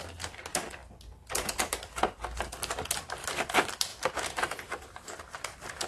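Clear plastic packaging crackling and clicking in irregular small bursts as it is handled, with a short lull about a second in.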